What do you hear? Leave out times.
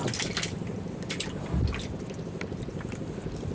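Water lapping and dripping at the side of a small wooden boat as a sardine handline is hauled in by hand, with scattered knocks and splashes over a faint steady hum.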